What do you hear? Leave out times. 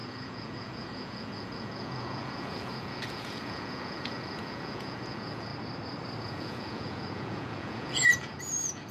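Crickets trilling steadily in a high, even band.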